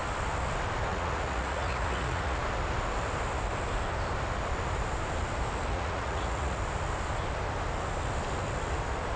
Taitung Forest Park, Taiwan - In the woods
Casuarinaceae, The sound of the wind moving the leaves, Sound of the waves, Zoom H6 M/S